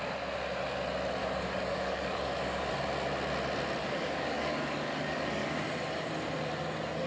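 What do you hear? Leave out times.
New Holland TG210 tractor's diesel engine running steadily under load while pulling a Great Plains Turbo Till tillage tool through the soil, growing louder and softer as it passes.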